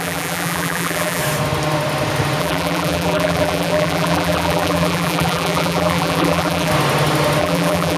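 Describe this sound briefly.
Steady mechanical hum.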